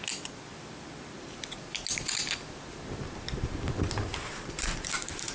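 Handling noise: light clicks and rustles of hands working a plastic hook keeper and elastic band onto a fishing rod, coming in small clusters, with a low rubbing sound around the middle.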